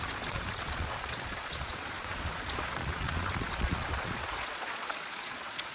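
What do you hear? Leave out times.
Heavy steady rain falling on a tarp awning and canvas tent, with scattered sharper drop hits.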